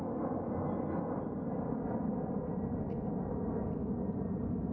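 Boeing 767 freighter's twin jet engines at climb thrust as it departs overhead: a loud, steady rumble.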